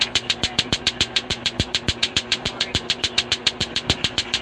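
Lato-lato clackers: two hard plastic balls on a string knocking together in a steady, unbroken rhythm of about six or seven sharp clacks a second, with a low steady hum underneath.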